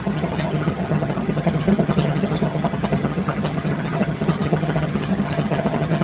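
Hookah water bubbling in a fast, steady gurgle as smoke is drawn through the hose.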